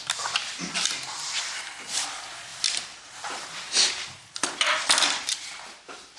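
Irregular small knocks, clicks and rustles of people handling things at desks.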